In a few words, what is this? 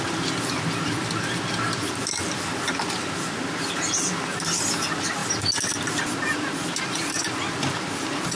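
hacksaw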